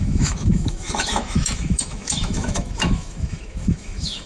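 Steel combination wrenches clinking and scraping against a brake caliper and pads as two spanners are levered between the pads to spread them apart. There are several sharp metallic clicks, most of them in the middle of the stretch.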